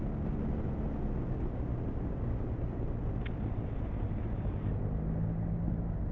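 Motorcycle riding at steady speed: a loud, even rush of wind and road noise with the engine's steady hum underneath.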